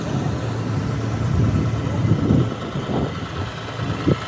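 City transit bus idling, a steady engine hum, under an even hiss of wind and rain, with a few short low thumps.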